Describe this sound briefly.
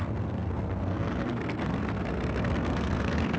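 Atlas V rocket climbing after launch, its main engine and solid rocket boosters burning.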